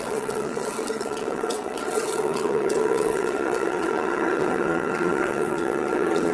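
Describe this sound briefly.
Car engine and drive running, heard from inside the cabin while driving slowly on a snowy road.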